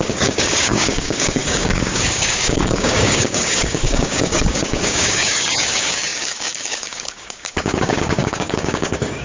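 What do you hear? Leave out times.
Fireworks display: a rapid, dense barrage of reports.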